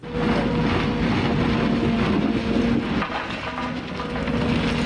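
Wheeled road-rail excavator working in railway track ballast: its engine hums steadily under the crunching and rattling of stones in the bucket. It starts suddenly, about a third of a second in.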